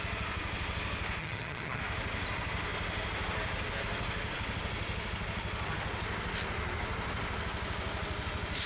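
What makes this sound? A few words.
vehicle engine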